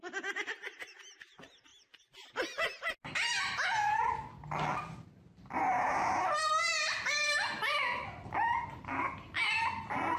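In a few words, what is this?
dog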